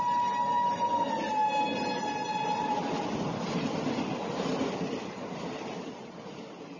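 A passenger train passes at speed. Its horn sounds for about three seconds and drops in pitch as the locomotive goes by. The rumble of the coaches follows and fades away near the end.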